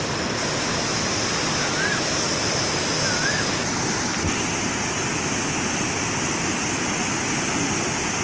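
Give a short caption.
Water pouring over a weir: a steady rushing noise.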